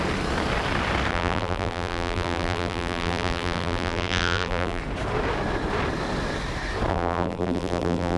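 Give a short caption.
12 HP rental go-kart's engine running hard under throttle as the kart is driven round the track, heard from the driver's seat with heavy wind noise on the microphone.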